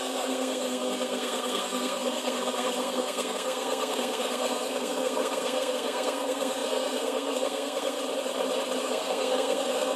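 Porsche Carrera GT's V10 engine idling steadily through its exhaust just after start-up, with no revving.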